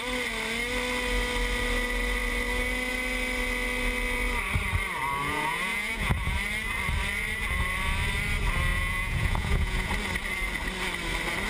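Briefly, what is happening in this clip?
TM K9c 125cc two-stroke shifter kart engine racing, heard from on board: the revs climb and drop again and again through the gear changes and corners.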